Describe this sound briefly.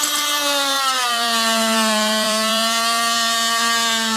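A hand-held electric power tool's motor runs at a steady pitch.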